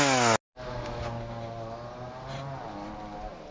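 Stihl chainsaw revving up and dropping back, cut off suddenly under half a second in. A much quieter steady engine hum follows, fading toward the end.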